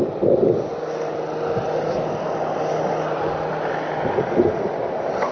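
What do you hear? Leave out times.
Wind buffeting the microphone of a handlebar-mounted camera on a moving bicycle, over steady tyre and road noise.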